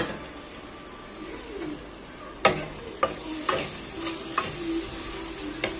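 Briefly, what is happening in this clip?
A spatula stirring and scraping a tomato-and-bean masala in an aluminium kadai, knocking against the pan now and then, over the steady sizzle of the masala frying in oil.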